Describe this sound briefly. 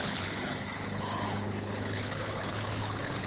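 Tractor diesel engine running loud and steady, with a crowd shouting around it.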